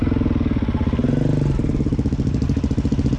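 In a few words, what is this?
dirt bike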